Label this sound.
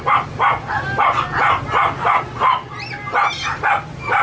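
puppy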